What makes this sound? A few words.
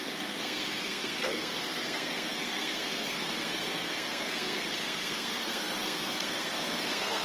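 ambient noise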